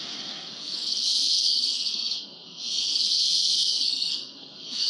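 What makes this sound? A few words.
cicada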